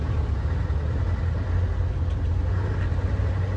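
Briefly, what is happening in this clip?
Road traffic with a steady low rumble and vehicle horns sounding.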